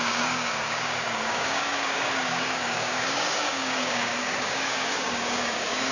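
Light pro stock diesel pulling tractor running at full throttle under heavy load as it drags a weight-transfer sled, its engine note wavering slightly up and down in pitch over a loud rushing exhaust noise.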